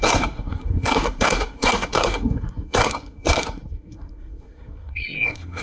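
Handgun shots fired in quick pairs, eight shots over about four seconds. After a pause, a shot timer gives a short high start beep, and a single shot follows about a second later.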